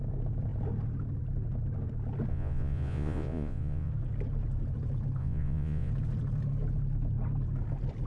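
Water splashing and dripping as a snorkeler hauls himself out of the sea into a small skiff, over a steady low rumble, with a couple of sharp knocks against the boat near the end.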